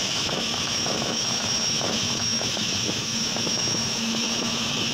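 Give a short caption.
Night insect chorus: a steady high-pitched trill in two bands, with faint irregular crackles and clicks throughout.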